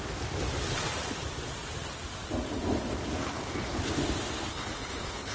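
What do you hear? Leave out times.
Wind buffeting the microphone in a steady low rumble, with small Lake Michigan waves washing onto the sand.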